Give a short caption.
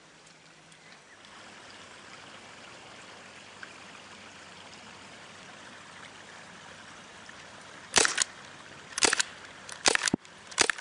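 Gas airsoft pistol, an HFC C96 non-blowback replica dressed as a DL-44 blaster, firing single shots.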